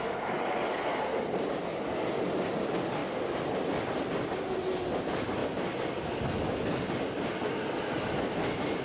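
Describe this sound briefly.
JR East E233 series electric commuter train running into the station and slowing to a stop beside the platform, its wheels clattering over the rail joints.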